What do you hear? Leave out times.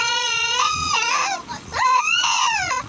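Three-month-old baby cooing and squealing: two long, high-pitched happy vocalizations.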